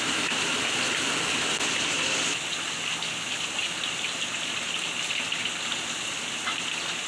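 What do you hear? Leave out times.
Heavy rain falling steadily, with scattered ticks of single drops.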